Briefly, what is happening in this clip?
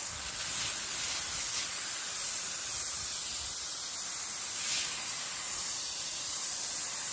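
Water spraying from a nozzle as a fine mist onto young pomelo trees and their leaves: a steady hiss.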